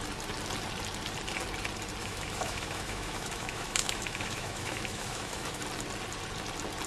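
Seafood paella simmering in a wide pan on low heat: a steady bubbling sizzle of stock cooking down into the rice, with a light click about three and a half seconds in. It stops abruptly near the end.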